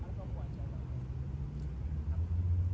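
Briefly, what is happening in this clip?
Low rumble of city traffic.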